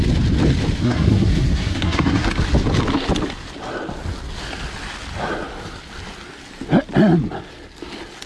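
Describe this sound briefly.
Mountain bike riding over a dirt trail thick with dry fallen leaves: tyres crackling through the leaves and the bike rattling.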